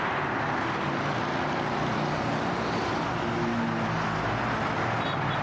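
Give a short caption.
Motorcycles riding along a motorway: a steady rush of engine and road noise.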